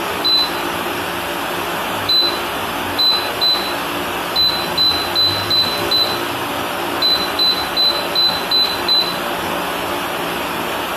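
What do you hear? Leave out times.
Air fryer oven's touch control panel beeping at each button press as the cooking time is stepped up: short high beeps, some alone and some in quick runs of several, over a steady hum.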